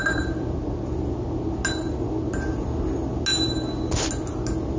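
A clear plastic utensil tapping and clinking against a ceramic bowl: several light, sharp clinks, the loudest about three and a half seconds in, followed by a short scrape.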